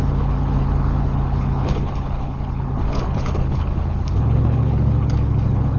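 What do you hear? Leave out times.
Chevrolet Silverado 4.8-litre V8 running a partly finished 3-inch exhaust, droning steadily in the cab while cruising.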